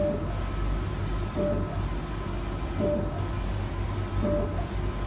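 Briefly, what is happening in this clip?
Etech 1.6 m large-format inkjet printer printing: the print-head carriage sweeps back and forth.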